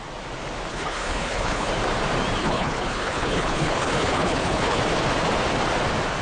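Recorded sea sound: a steady wash of surf that fades in and fades out near the end.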